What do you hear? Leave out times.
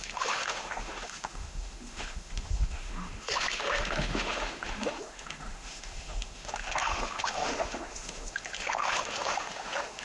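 Stand-up paddleboard paddle strokes.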